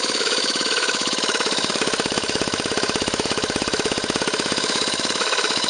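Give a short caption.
A Cox .049 model engine converted to run on compressed air, spinning fast on air from a small Bon-Aire compressor with a rapid, even mechanical chatter.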